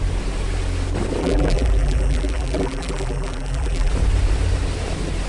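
Storm wind rumbling on the microphone over the rush of rough sea and spray along a ship's side, swelling louder twice.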